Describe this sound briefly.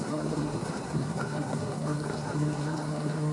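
Steady background noise that sounds like trickling, pouring water.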